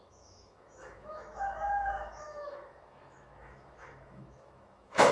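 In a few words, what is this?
rooster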